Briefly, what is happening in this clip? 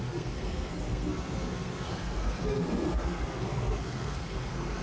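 Steady outdoor ambience of a hushed tennis crowd between serves: an even low murmur and rumble with no distinct strokes.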